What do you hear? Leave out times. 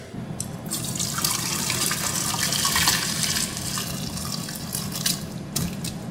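A sharp click.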